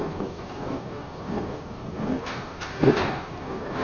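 A few scattered light taps on a laptop keyboard over a steady room hum, with a short "oops" about three seconds in.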